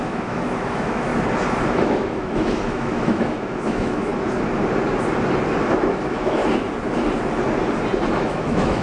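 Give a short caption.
Interior of a Rusich 81-740/741 metro train running at speed: a loud, steady noise of wheels on rail and running gear, with track clicks.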